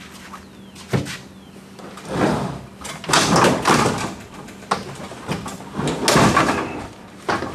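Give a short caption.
Irregular thumps, knocks and scrapes of materials being handled and unloaded from a pickup truck bed, among them a large coil of poly pipe being pulled off the tailgate.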